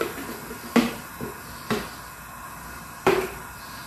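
A few light knocks and clicks, about four in all, as a plastic tub of tomato sauce is handled and a ladle is dipped into it and lifted out.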